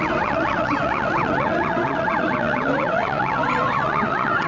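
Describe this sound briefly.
Several emergency vehicle sirens sounding at once.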